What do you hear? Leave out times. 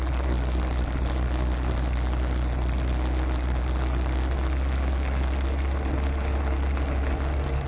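Arctic Cat ATV engine running steadily under way, a deep low hum with the engine note shifting slightly a couple of times as the throttle changes.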